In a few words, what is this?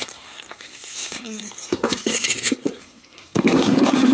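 washing potatoes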